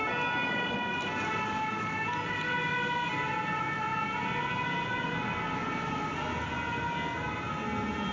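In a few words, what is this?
siren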